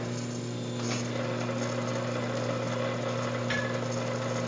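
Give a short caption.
Hydraulic forging press running, its pump motor humming steadily while it squeezes a white-hot wootz steel ingot.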